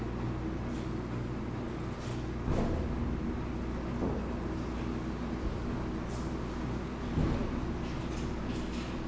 Sound effects > Objects / House appliances
Recording of the local laundromat as people wash clothes and dry them in washers and dryers. some scuffels, rummaging through clothes , vents, ticking, beeping, machines, and distant bangs and thuds. Money machine dispensing change in background. Recorded with Tascam DR-05 field recorder and processed lightly with Reaper.